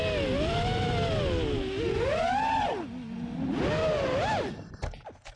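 Four-inch FPV quadcopter's T-Motor 1507 brushless motors and Gemfan 4032 propellers whining, the pitch swooping up and down with the throttle. Near the end the sound drops away with a few clicks and stops.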